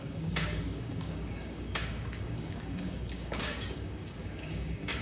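People eating chicken biryani with their hands: soft chewing and mouth sounds, with a handful of light clicks and clinks against the plates, over a low steady hum.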